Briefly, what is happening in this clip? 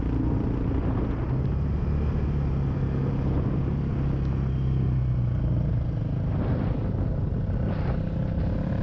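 Quad bike engine running under way, its note stepping up and down in pitch several times.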